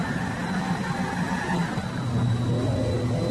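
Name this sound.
race car engine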